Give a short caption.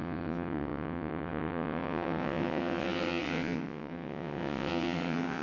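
Corvette C8.R race car's V8 engine running.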